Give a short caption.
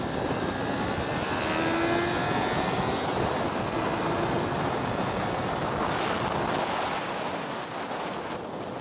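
Kawasaki Z750R's inline-four engine running at speed on a track, its pitch rising several times as it pulls through the gears and dropping as the throttle closes. Heavy wind rush on the microphone runs under it.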